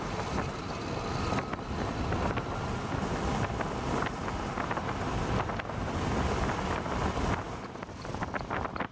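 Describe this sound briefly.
Wind buffeting the microphone in a Tesla Roadster driving with the roof off, mixed with tyre and road noise at speed.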